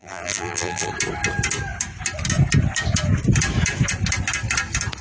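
Wood and charcoal fire crackling with rapid, irregular sharp snaps, over a low rumble from handling near the microphone.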